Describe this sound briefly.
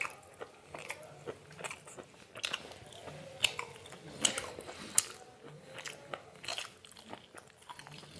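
A person chewing and biting food close to the microphone, with many crisp, irregular crunches and clicks.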